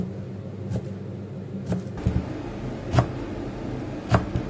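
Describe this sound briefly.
Chef's knife chopping a bunch of fresh dill on a plastic cutting board.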